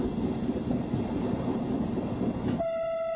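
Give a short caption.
Diesel train running, heard from on board with steady track and wind noise. Its horn sounds two short blasts.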